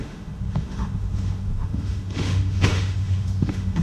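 Plastic water bottles being placed into a hard-shell cooler one after another: a few light, scattered knocks over a low steady hum.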